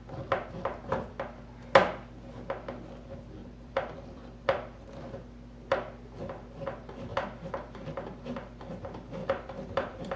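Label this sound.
hand tool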